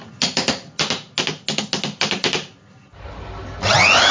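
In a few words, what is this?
power tool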